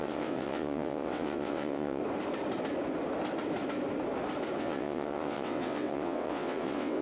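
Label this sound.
steam train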